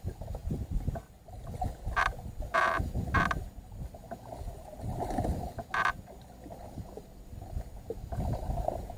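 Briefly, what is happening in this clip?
Casting reel clicking in short bursts as a big blue catfish on the line pulls back against the drag.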